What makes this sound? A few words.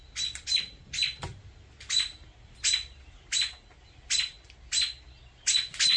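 American robin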